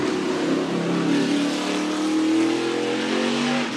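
NASCAR stock car's V8 engine at full throttle, its pitch climbing as the car accelerates, then levelling off, with a brief drop in pitch and level near the end.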